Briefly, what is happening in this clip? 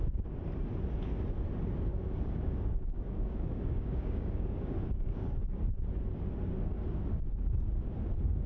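Wind buffeting the microphone on the open deck of a moving Emerald-class harbour ferry, over the steady hum of the ferry's engines and water rushing past the hull.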